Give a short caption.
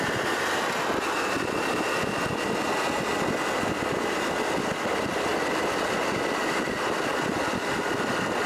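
Honda Cross Cub 110's small single-cylinder engine running while riding, under steady wind and road noise.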